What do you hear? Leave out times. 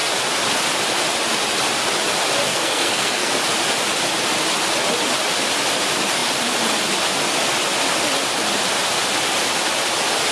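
Steady rushing hiss of running water, with faint human voices a few times.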